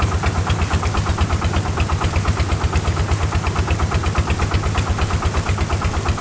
Fangyuan Township, Changhua County - Small truck traveling on the sea
Small truck traveling on the sea, Zoom H6